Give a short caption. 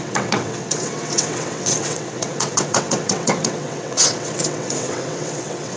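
Metal spoon tapping and scraping on a flatbread on an iron tawa as ghee is spread over it: scattered clicks.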